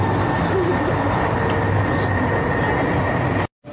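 Hong Kong MTR train heard from inside the car: a steady rumble with a thin, high, steady whine over it. The sound cuts off abruptly near the end for a moment.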